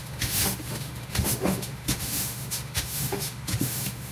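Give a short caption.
Crumpled, lotion-kneaded painted copy paper crinkling and rustling under hands as it is smoothed flat, in irregular crackles with a few sharper clicks.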